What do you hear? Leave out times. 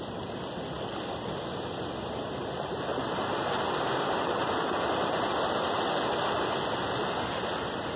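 Small ocean waves breaking and washing up a sandy beach.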